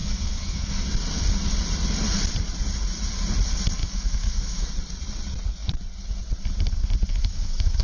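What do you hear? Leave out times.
Racing kart's engine running at speed, heard through an onboard camera, with heavy wind rumble on the microphone and a steady hiss over it.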